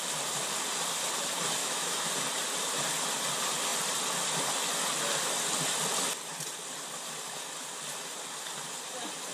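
Small rocky stream rushing steadily over stone. The sound drops a little quieter about six seconds in.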